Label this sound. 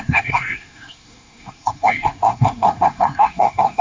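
pencil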